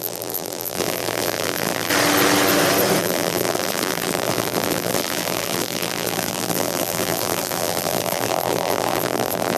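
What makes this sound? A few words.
truck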